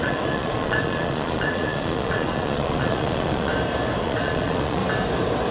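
Canadian Pacific ES44AC locomotive pulling a grain train slowly away, its GE GEVO-12 diesel engine working, with a steady heavy rumble and noise. A short high ding repeats about one and a half times a second throughout.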